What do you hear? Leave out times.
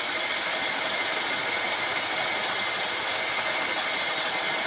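Milling machine spindle running with an end mill cutting into a metal workpiece, a steady machining sound.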